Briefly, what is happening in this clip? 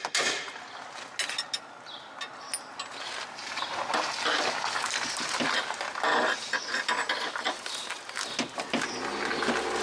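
Ratchet clicking in repeated strokes as it turns the forcing screw of a C-frame ball joint press, loading the press to push out a truck's upper ball joint.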